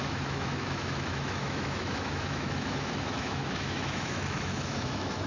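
Small wheel loader's diesel engine running steadily, a constant low hum under a broad, even wash of machinery noise.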